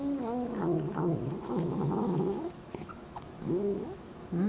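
A domestic cat making wavering, drawn-out vocal sounds while eating wet food: one long call that bends up and down, then two short calls near the end.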